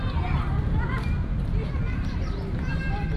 Ziqiang Elementary School, Zhonghe District - In the playground
Many people In the playground, sound of the birds, Child
Zhonghe District, New Taipei City, Taiwan, 30 April, 17:35